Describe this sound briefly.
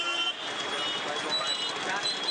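Busy market street traffic with voices in the background.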